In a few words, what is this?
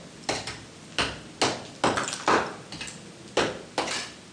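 rubble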